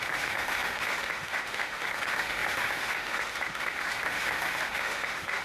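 A seated audience applauding, many people clapping steadily.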